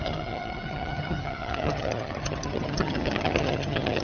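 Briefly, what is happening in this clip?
Rough trail noise from an e-mountain bike ridden over dirt and gravel, with wind on the camera microphone and frequent rattles and knocks from the bike.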